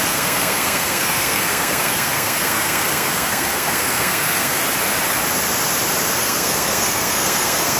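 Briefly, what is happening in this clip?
Waterfalls pouring down a cliff face: a steady, even rush of falling water.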